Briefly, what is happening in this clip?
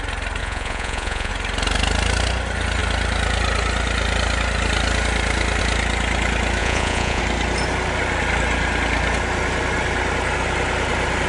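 IMT 539 tractor's three-cylinder diesel engine running steadily while pulling a mouldboard plough through the soil.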